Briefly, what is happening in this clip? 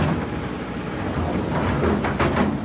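Kobelco hydraulic excavator working: the diesel engine runs under load while the steel bucket scrapes, grinds and knocks against rock, giving many sharp knocks and scrapes.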